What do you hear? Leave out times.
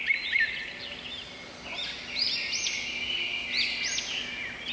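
Forest ambience of songbirds chirping.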